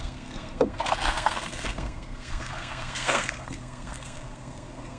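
Wind rumbling on the microphone and water washing against a fishing boat's hull, with a few short splashy swells and a faint steady hum underneath.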